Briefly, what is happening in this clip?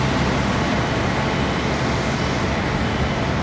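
Steady harbour waterfront noise, a low rumble under an even hiss.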